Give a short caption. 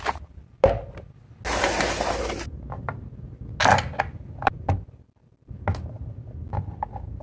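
Handling noise.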